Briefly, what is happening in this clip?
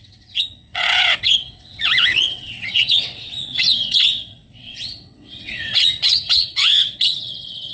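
Male Javan myna (jalak kebo) singing: long runs of rapid, chattering and squawking notes, with a few short pauses between runs.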